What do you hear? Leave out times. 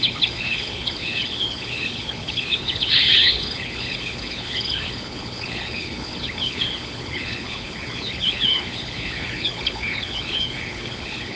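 Several birds chirping and calling in short, overlapping notes.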